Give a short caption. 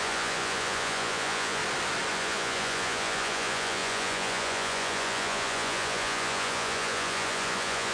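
Loud steady rushing hiss of air noise on an Airbus A340 flight deck during the approach.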